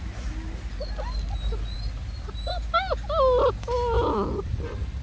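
Rottweiler puppies whining and yelping in play: a few faint short cries at first, then a run of louder, rising-and-falling whines about three seconds in.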